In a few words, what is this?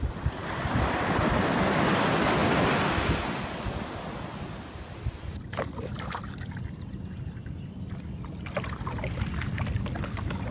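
ocean waves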